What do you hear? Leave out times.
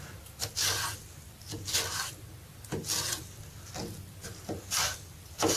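Kitchen knife cutting and dicing a tomato on a plastic cutting board.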